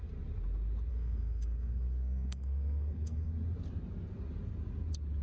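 Deep, steady road and engine rumble inside a moving car's cabin, growing louder about half a second in.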